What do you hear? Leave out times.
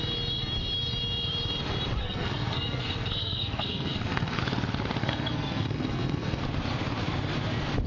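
Road traffic and wind rumbling on the microphone.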